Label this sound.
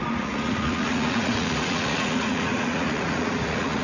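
passenger train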